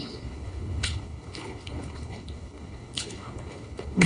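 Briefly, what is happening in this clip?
A person chewing soft pasta, with wet squishy mouth sounds and a couple of light clicks of cutlery.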